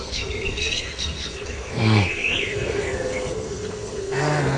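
Rainforest birds calling over a river, many overlapping chirps and whistles, over a steady hum. Two short, louder gusts of noise, about two seconds in and again near the end.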